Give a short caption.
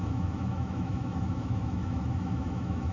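A machine running steadily: a constant low rumble with a steady hum that does not change.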